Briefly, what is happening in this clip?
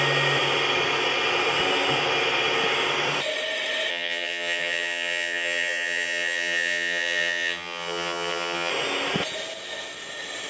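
Tormach 1100 CNC mill spindle turning an acetal bar against a fixed turning tool: a steady high-pitched spindle whine over the hiss of the cut.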